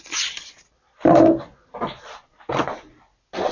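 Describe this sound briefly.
Scattered handling noises of cardboard and painter's tape at a workbench.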